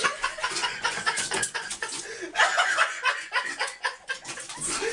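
A person laughing in a run of short, breathy bursts.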